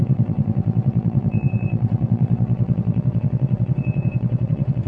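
Engine of a self-propelled orchard harvest platform running with a rapid, even chugging pulse while the platform drives along the apple row, dropping away sharply near the end as it stops. A short high beep sounds twice.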